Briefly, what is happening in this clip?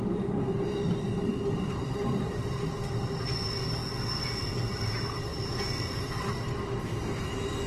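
Metro train heard from inside the car.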